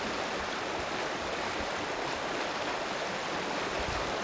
Olsztyn, Łyna, Kamienny most - Lyna river